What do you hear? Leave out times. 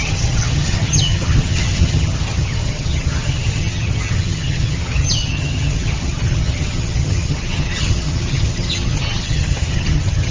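Outdoor field ambience.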